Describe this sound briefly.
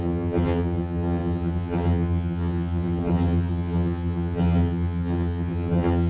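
Meitetsu 3100 series electric train running, heard from inside the car.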